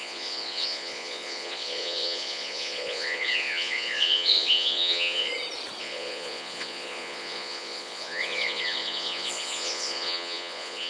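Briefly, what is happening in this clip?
Nature ambience of crickets and birds.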